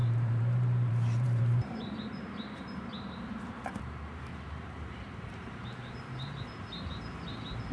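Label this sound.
bird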